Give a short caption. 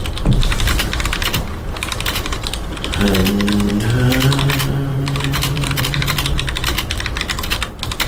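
Typing on a computer keyboard: rapid clicking of keys.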